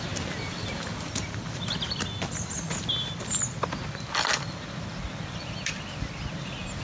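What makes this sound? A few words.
garden snips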